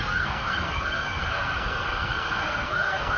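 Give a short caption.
A siren wailing.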